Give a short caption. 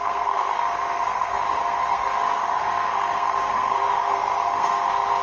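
Aquarium pump running with a steady electric hum made of several fixed tones.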